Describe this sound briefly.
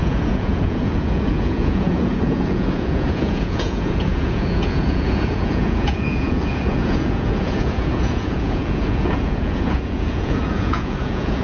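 Canadian National freight train of covered hopper cars rolling past at close range: a steady rumble of steel wheels on the rails, with clicking as the wheels pass over rail joints.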